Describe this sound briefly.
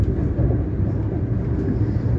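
Siemens Nexas electric multiple-unit train running steadily along the track: a continuous low rumble of wheels on rail, with a few faint clicks.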